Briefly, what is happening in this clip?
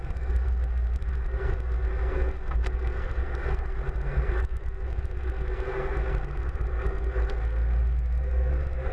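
Four-wheel-drive vehicle's engine running steadily at low speed, heard close to the front wheel with a heavy low rumble, as its off-road tyre rolls over a dirt track, with a few light knocks from twigs and stones.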